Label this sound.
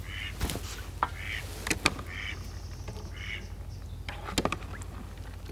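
duck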